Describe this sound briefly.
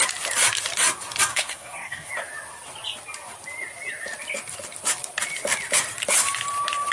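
Raw green jackfruit being sliced on a boti, an upright floor-mounted blade: groups of quick, crisp cutting strokes through the firm flesh and spiky rind, with short pauses between the groups.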